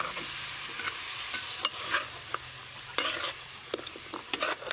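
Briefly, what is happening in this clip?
Food sizzling in a metal wok while a metal spatula stirs and scrapes through it, with frequent clinks of the spatula against the wok.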